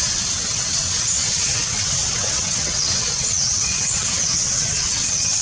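Birds chirping with high, quick calls over a steady low rumble of outdoor background noise. The chirps are busiest in the second half.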